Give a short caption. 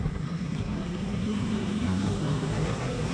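Aprilia sport motorcycle engine pulling away and accelerating through the gears.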